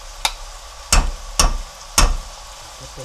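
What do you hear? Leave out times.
A metal spoon knocking and scraping against a nonstick wok while sticky soy-glazed dried squid strips are stirred over a low sizzle. There are about six sharp knocks.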